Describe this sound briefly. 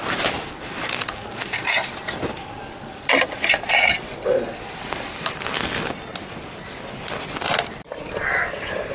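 Scattered light clinks and knocks of cooking at a clay pot over a wood fire.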